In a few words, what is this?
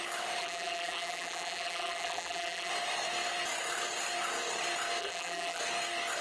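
hand mixer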